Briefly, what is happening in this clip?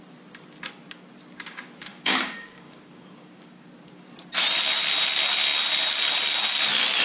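Metal parts clinking as rocker arms are set onto an LS engine's cylinder head.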